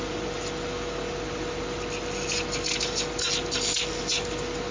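A knife cutting an apple held in the hand: about halfway through, a quick run of short, crisp scraping cuts. A steady low hum runs underneath.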